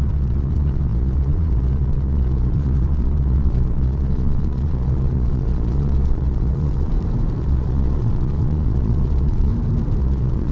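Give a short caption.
Car driving on a wet road: a steady low rumble of engine and tyre noise that holds level throughout.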